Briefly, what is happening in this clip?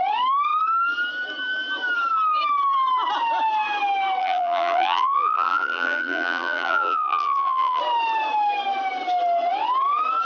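Emergency vehicle siren sounding a slow wail: each cycle rises quickly.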